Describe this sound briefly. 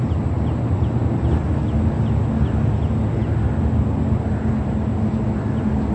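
Steady low rumble of road traffic.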